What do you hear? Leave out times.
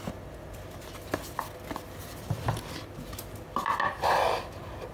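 Cardboard watch box being handled: faint taps and scuffs of fingers on the card.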